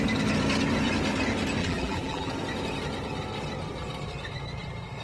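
Landini 8-310 tractor working a Landstal BTH 600 disc harrow: the engine running under load with a rattling clatter from the harrow, fading steadily as the rig drives away.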